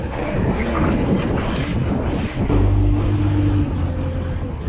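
Wind buffeting a bike-mounted microphone over the rumble of street traffic while riding. In the second half a steady low engine hum comes in for about a second.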